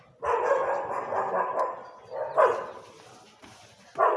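A dog barking: a quick run of barks, then single barks about two and a half seconds in and near the end.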